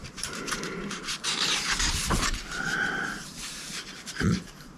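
Paper rustling and handling clicks as the large pages of a book are turned by hand, with a short voice sound from the man near the end.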